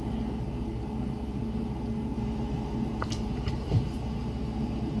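Steady low electrical hum and whir from a DIY 3D printer standing idle while its bed heats up, with two faint clicks in the second half.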